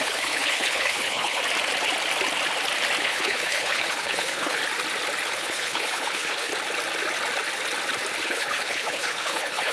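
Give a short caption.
Stream running, a steady rush of water.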